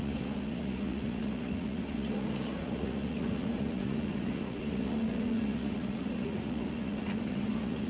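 Steady machine hum holding one low, constant tone.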